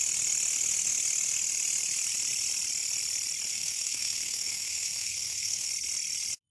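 Loud, steady, high-pitched buzzing chorus of night insects in tropical forest, cutting off suddenly about six and a half seconds in.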